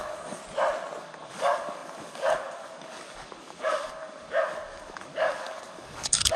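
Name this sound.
dog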